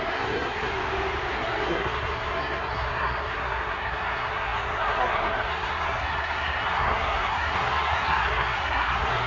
Büchelstraße, Bonn, Alemania - The Edge
Nordrhein-Westfalen, Deutschland, 14 June 2021